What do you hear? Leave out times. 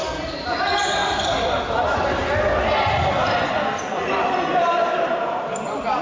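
Futsal ball kicked and bouncing on a hard sports-hall floor among players' and spectators' shouts, all echoing in the large hall.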